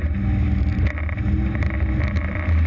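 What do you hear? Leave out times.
250 hp Evinrude outboard driving an aluminium boat at speed, a steady engine hum with wind and water noise over the hull.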